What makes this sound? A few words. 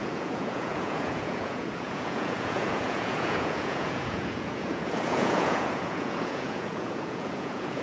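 ocean waves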